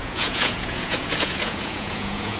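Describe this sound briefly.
Road traffic and riding noise along a roadside cycle path, with a steady rumbling haze.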